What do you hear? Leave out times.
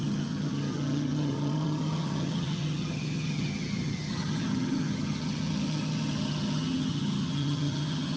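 A twin-turbocharged LSX 427 V8 makes a full-throttle pull on a chassis dyno on about 10 psi of wastegate-spring boost.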